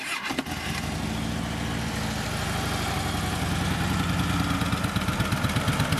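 2009 Harley-Davidson Ultra Classic's fuel-injected Twin Cam 96 V-twin is cranked over by its starter and catches about half a second in. It then idles with an even, pulsing beat that grows slightly louder.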